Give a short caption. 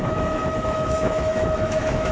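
Diesel locomotive horn of a Pakistan Railways RGE-20 sounding three long steady blasts.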